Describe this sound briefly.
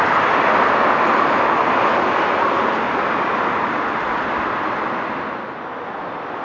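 Road traffic noise on a city street, a steady rush of passing vehicles that swells and eases.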